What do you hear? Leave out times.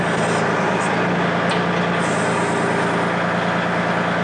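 Kubota L2501 compact tractor's three-cylinder diesel engine running steadily.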